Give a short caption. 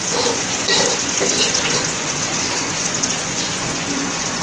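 Chicken and sauce sizzling in hot ghee on a cast-iron tawa that keeps its heat with the stove off.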